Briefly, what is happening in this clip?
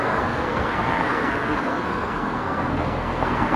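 Steady rushing hiss of road traffic, with no single vehicle standing out.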